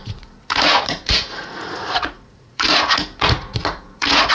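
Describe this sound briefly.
A fingerboard rolling on a wooden desk on its Cartwheels wheels, with sharp clacks as the deck pops and lands tricks, in about five runs separated by short pauses.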